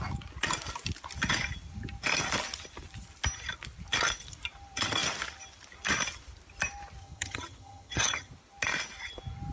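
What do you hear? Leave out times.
Prospecting pick striking and scraping into hard, rocky ground.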